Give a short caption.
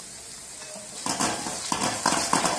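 Vegetables stir-frying in a steel wok: a sizzling hiss, with the steel ladle scraping and tossing against the pan.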